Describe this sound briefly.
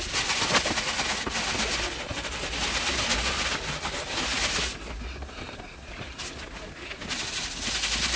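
Cloth mitt rubbing against a wooden wall panel as it is wiped down.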